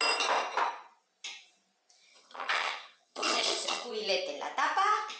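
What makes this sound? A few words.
food processor lid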